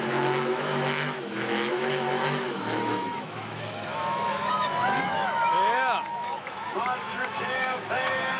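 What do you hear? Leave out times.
Monster truck's supercharged V8 engine revving hard through a donut run, its pitch rising and falling over and over.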